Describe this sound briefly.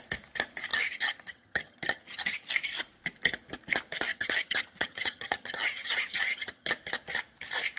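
A metal fork stirring a thick ricotta and egg mixture in a bowl, its tines clicking and scraping against the bowl in quick, irregular strokes.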